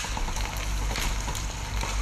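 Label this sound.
food tearing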